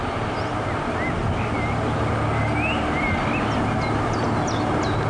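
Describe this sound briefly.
Diesel-hauled train of loaded ballast wagons running away into the distance: a steady low rumble.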